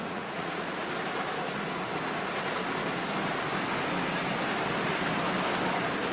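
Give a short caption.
A train passing close by.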